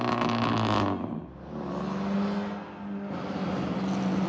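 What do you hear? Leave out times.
Car engine accelerating hard toward the listener.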